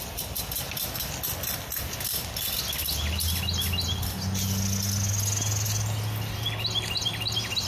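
Songbirds chirping in short repeated runs, over the low engine hum of a passing pickup truck that swells about three seconds in and eases off near the end.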